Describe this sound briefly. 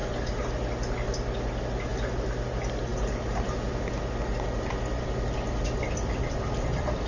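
Aquarium equipment running: a steady low hum with water noise and scattered faint clicks.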